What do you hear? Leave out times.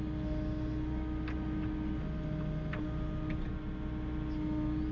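Volvo EC60E compact excavator's diesel engine running under load with a steady whine from the hydraulics as the boom and bucket dig and swing.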